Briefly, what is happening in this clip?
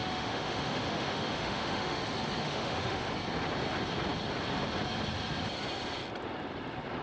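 Wind rushing over a GoPro's microphone with tyre roar on asphalt from a road bike at speed.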